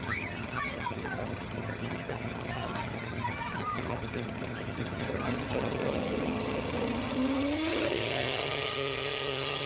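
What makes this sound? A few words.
truck engine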